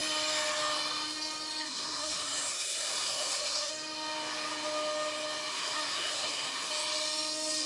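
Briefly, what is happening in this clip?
HSD spindle of a CNC router whining at a steady pitch while the bit routes pre-finished maple plywood.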